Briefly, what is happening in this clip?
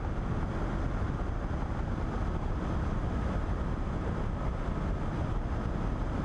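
Weight-shift microlight trike's pusher engine and propeller running steadily in flight, with a faint steady whine in a dense rush of air noise on the wing-mounted camera.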